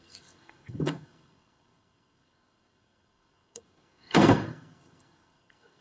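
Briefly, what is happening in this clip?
Metal turbo parts and tools being handled and set down on a workbench.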